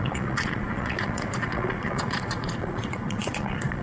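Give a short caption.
A cat crunching dry kibble from a bowl: irregular crisp crunches and clicks of chewing, a few louder bites among them.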